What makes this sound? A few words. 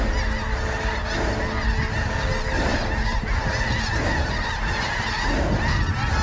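snow geese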